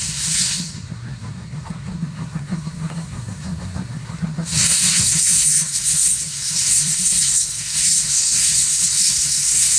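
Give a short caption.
DR class 86 steam tank locomotive pulling a passenger train away, with loud steam hissing from its open cylinder drain cocks in long spells over a steady low rumble of exhaust and running gear.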